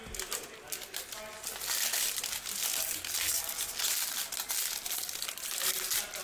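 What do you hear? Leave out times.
Foil trading-card pack wrappers crinkling and tearing as they are ripped open by hand, in a long run of sharp crackles.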